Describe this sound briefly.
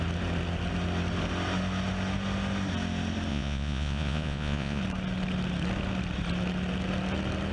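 Stock car engine running hard at racing speed, heard from a camera mounted on the car, with other race cars close by. The engine note eases off and picks up again a few times as the car goes through the turns.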